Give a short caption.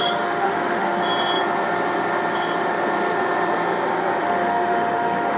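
Tool and cutter grinder running with its dust-extraction vacuum: a steady mechanical hum with several held tones.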